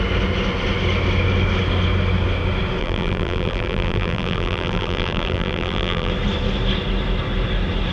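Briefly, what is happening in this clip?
Marine diesel engines of a harbour tug and a large container ship passing close by: a deep, steady drone with a high whine that slowly rises in pitch.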